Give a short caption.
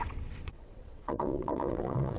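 Muffled underwater water noise.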